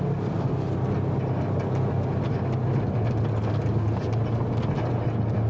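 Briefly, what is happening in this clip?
ATV engine running as the machine drives along a rough grassy track.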